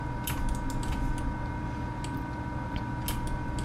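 Scattered, irregular clicks of a computer keyboard and mouse being worked.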